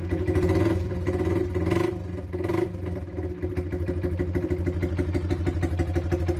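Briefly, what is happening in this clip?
Rieju RS3 125 cc motorcycle engine idling with no silencer, just a bare pipe: a loud, fast, even exhaust pulse.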